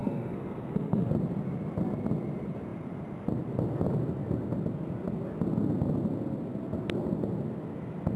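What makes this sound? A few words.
fireworks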